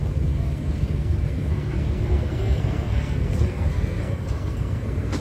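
Outdoor background noise: a steady low rumble with faint voices in the distance.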